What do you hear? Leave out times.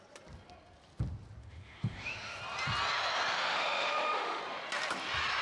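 Badminton arena crowd chattering.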